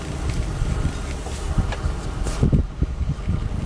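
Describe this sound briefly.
Wind buffeting the microphone: a low, uneven rumble.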